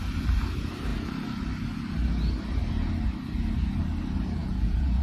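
Low, steady rumble of road traffic, swelling and easing slightly.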